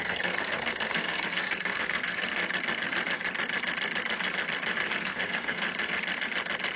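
Homemade solenoid engine running steadily on 120 volts DC, the solenoid pulling the piston rod to spin the flywheel, with a rapid, even clatter.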